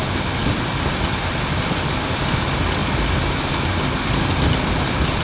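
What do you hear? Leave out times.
Car driving over a cobblestone street, heard from inside the cabin: a steady low rumble of tyres on the stones over the engine's hum.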